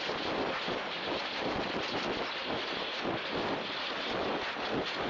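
Steady rushing, buffeting wind noise on a camera's microphone inside a high-altitude balloon's payload box as it climbs.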